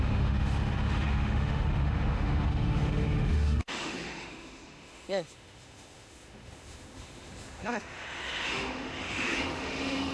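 Car interior noise: a steady low rumble from the engine and tyres while driving, which cuts off suddenly about three and a half seconds in. After that comes quiet outdoor background with a brief laugh and a short "yes", and a faint hum that grows louder near the end.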